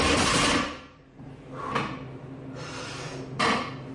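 Loaded barbell with iron plates set down on the floor, a sharp metal clang with ringing that dies away over about a second. A fainter knock follows, then a second sharp clank just before the end.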